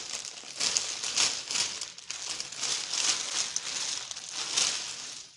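Clear plastic packaging bag crinkling as it is handled and opened. The crinkling stops about five seconds in.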